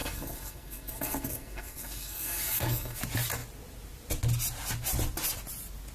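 Hardcover picture book being handled and closed: faint rubbing and rustling of pages and cover, with a few soft knocks of the hard cover, the loudest about two and a half seconds in and two more near four and five seconds in.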